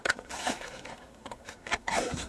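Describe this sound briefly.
Scissors cutting through paper in runs of short snips, with the paper rustling and scraping as it is turned between cuts.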